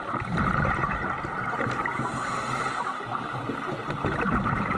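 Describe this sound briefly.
Muffled underwater noise recorded on a scuba dive.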